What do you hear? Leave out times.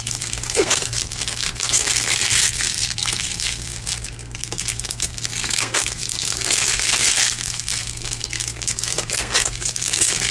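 Foil wrappers of 2019 Bowman Baseball hobby packs crinkling and being torn open by hand, in a continuous run of short crackles and rustles.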